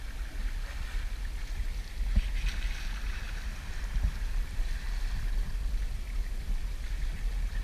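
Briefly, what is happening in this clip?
Sea water rushing and splashing along a sailboat's bow as it moves under way, over a steady low rumble.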